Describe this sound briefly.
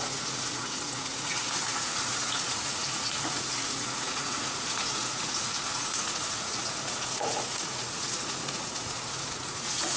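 Chicken shami kababs shallow-frying in hot oil in a flat pan, sizzling steadily, with scattered sharp pops and clicks.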